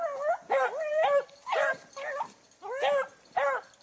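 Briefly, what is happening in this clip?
Beagles baying on a rabbit's scent trail: a run of quick, short bays mixed with longer drawn-out bawls, the sign of hounds running a rabbit.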